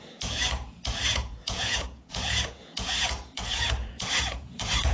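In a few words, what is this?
file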